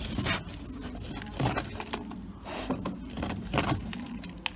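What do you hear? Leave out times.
Dogs scrabbling and rummaging while hunting a mouse.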